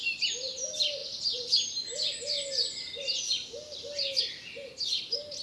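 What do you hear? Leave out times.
Many small birds chirping and singing at once, a dense, unbroken chorus of quick high notes.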